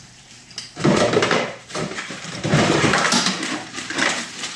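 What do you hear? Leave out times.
Metal hand tools clanking and rattling as they are handled and sorted, in three short bursts of clatter.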